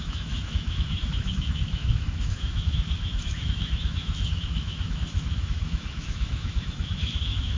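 Insects chirring in a steady, pulsing high-pitched trill, over a constant low rumble of wind on the microphone.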